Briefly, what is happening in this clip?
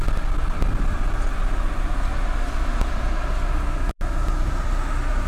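Loud, steady rumble on an open ferry deck.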